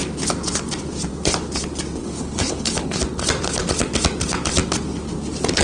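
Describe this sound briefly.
A deck of tarot cards being shuffled by hand: a run of quick, irregular card clicks.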